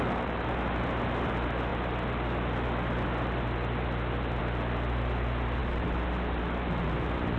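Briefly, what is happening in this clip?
XBR220 racing quadcopter's motors and propellers heard through the onboard camera's microphone under a loud rushing noise.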